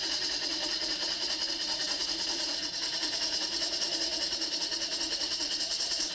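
Wood lathe running while a hollowing tool scrapes and cuts inside a spinning block of very hard, dry wood, giving a steady hissing cut noise. The cutting breaks off for about a second near the end, then resumes.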